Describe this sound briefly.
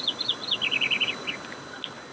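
A small songbird singing faintly.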